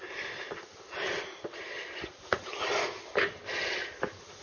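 Footsteps knocking on the wooden treads of a steel lookout-tower staircase, a little more than one step a second, with the climber's heavy breathing rising and falling between them.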